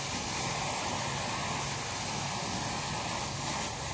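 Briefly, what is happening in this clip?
Pressure washer spraying a car: a steady hiss of the water jet on the bodywork over a low, even hum.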